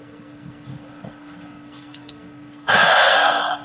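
Two quick mouse clicks, then a long heavy sigh close to the microphone, about a second long and fading out, over a faint steady hum.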